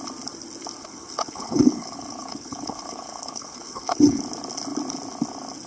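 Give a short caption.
Underwater sound picked up through an action camera's waterproof housing.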